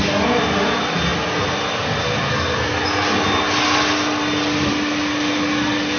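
A motor running steadily: an even machine drone with a constant low hum.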